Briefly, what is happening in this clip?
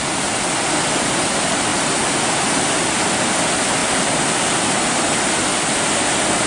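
Babinda Creek swollen by heavy rain, its white water rushing and cascading over large boulders in a steady, dense rush.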